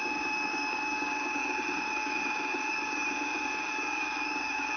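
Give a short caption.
Corded electric drill with a paddle mixing rod running at one steady speed, a continuous high whine, as it stirs a bucket of homemade lye soap mixture until it thickens.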